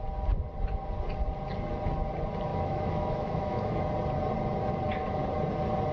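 A steady droning tone of several pitches, held throughout, over a low rumble of wind on the microphone. A few faint clicks come from a cat chewing a rotisserie chicken.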